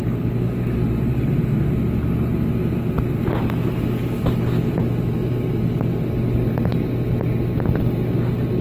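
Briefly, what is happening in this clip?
Steady low hum of reef aquarium pumps and filtration running.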